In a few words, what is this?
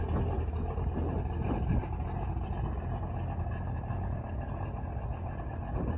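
car engine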